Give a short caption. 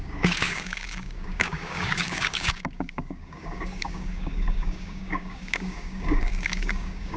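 Bow wave rushing along the hull of a Leisure 17 bilge-keel sailboat under sail, with spray splashing repeatedly over a camera mounted at the waterline and a steady low rumble of wind on the microphone.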